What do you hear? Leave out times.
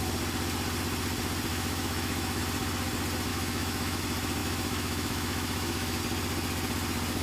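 Band sawmill running steadily, its blade sawing through a teak log over a constant low machine hum.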